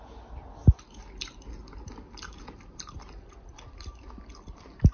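Close-up chewing of food, with many small crisp crunches. Two sharp low thumps, about a second in and again near the end, are louder than the chewing.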